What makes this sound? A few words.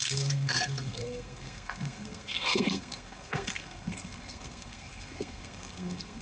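handling noise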